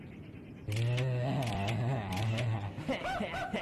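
A low drawn-out voice without clear words, then higher-pitched voices, over crisp crunching clicks of a blade cutting through dry, crumbly soap.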